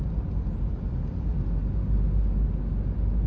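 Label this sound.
car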